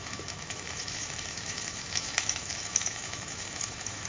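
A lump of butter sizzling faintly as it melts in a hot pan, an even crackling hiss with many small pops.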